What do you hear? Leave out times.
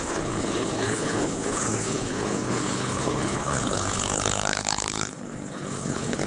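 Small Yamaha scooter engine running steadily at cruising speed, heard from the rider's helmet with wind rush over the microphone.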